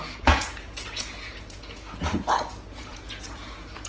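Two people chewing and sucking on either end of a red liquorice lace: a sharp lip smack about half a second in, a few small mouth noises, and a brief muffled hum through closed lips near the middle.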